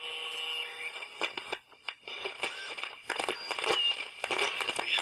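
Radio static: crackles and clicks under several whistling tones that start, stop and shift in pitch, like a shortwave receiver picking up noise and carriers between stations.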